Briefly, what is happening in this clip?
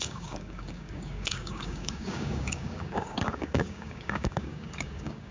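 Slate pencils being bitten and chewed right at the microphone.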